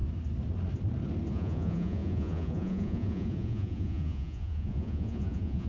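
LS3 V8 engine running, its turbos not yet hooked up, with a steady low rumble; the engine note swells briefly in the middle and dips for a moment near the end.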